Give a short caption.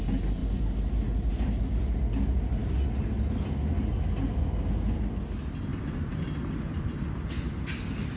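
Canadian Pacific diesel freight locomotives rumbling past close by, with a loud, low engine sound.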